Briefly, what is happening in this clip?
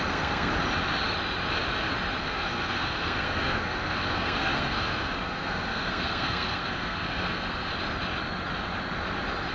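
Steady wind and road noise from a vehicle driving at speed along a paved road, with a faint low hum underneath.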